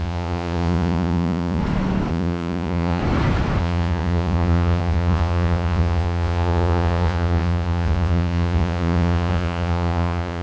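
Wind buffeting the microphone over the steady wash of surf on a beach. A low steady hum comes in for a couple of seconds near the start, and faint voices are heard in the background.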